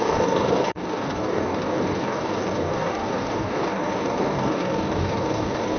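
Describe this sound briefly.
Class 91 electric locomotive standing at the platform with its equipment running: a steady mechanical drone with a hum.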